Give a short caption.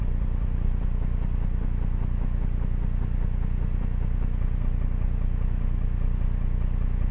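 Steady low rumble of diesel freight locomotives off in the distance.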